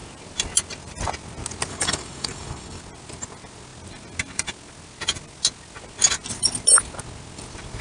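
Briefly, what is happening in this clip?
Scattered light metal clinks and taps as curved metal hoop segments and screws are handled and fitted together.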